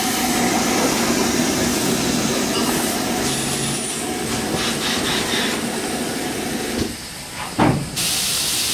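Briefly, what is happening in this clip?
Great Northern Railway class N2 steam tank locomotive moving up at low speed with steam hissing and rail noise.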